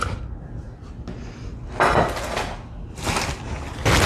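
Handling noise from unpacking decor: three short bursts of clatter and crinkling as small decorative items are knocked and moved and their wrapping rustles. The loudest burst comes near the end.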